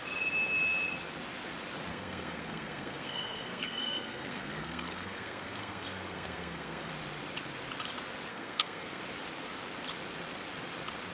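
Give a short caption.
Outdoor background hiss.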